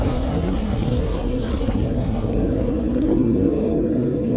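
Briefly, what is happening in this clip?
2016 Beta 300RR two-stroke dirt bike engine running under riding load, its pitch rising and falling with the throttle. Heavy wind rush over the microphone underneath.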